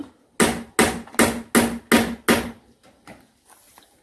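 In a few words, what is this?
pan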